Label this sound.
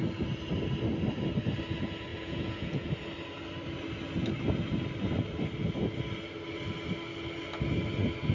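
excavator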